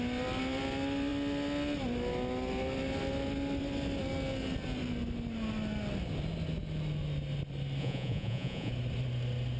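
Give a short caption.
Kawasaki Ninja 1000's inline-four engine, recorded on board with wind noise over the microphone.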